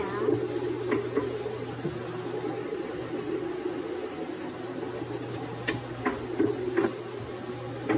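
Wooden spatula stirring chopped onions in a nonstick frying pan with little oil, knocking sharply against the pan a few times near the start and in a run of knocks from about six seconds on, over a steady low buzz.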